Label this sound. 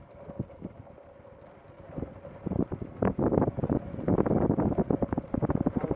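gravel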